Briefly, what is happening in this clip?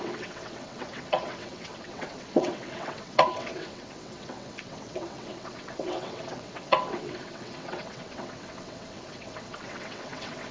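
Vegetables and sauce bubbling at a simmer.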